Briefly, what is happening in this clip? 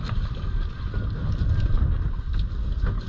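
Wind buffeting the microphone: a steady low rumble, with a few faint clicks from handling on deck.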